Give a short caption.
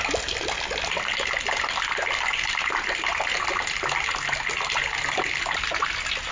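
Steady rain falling, a dense patter of drops with water trickling and splashing.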